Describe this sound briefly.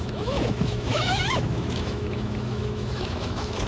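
Zipper on a tent carry bag being pulled open.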